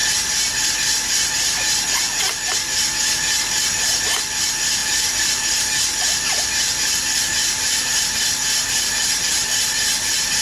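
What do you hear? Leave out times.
Aillio Bullet R1 V2 drum coffee roaster running mid-roast, with the beans at about 155 °C: its drum turning and the beans tumbling inside in an even pulsing rhythm over a steady fan and motor hum. A few clicks and knocks come from the metal sample trier being drawn out and slid back in.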